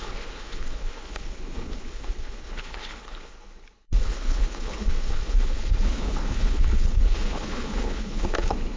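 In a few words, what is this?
footsteps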